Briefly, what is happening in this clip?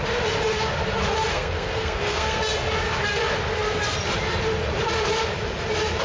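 Loaded coal hopper cars rolling past at speed: a loud steady rumble with repeated clacks of steel wheels over rail joints, and a ringing tone that comes and goes.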